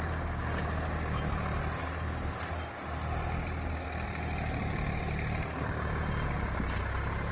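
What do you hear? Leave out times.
Sonalika tractor's diesel engine running steadily as it pulls a reversible mould-board plough through the soil.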